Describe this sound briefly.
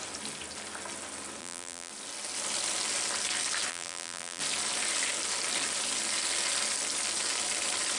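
Dusted chicken wings deep-frying in a wok of hot oil, a steady sizzle as they are stirred and turned, with a few light clicks.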